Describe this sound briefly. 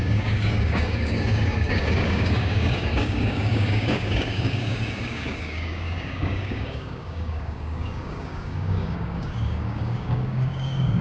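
Road traffic and a streetcar running on street-level tram tracks.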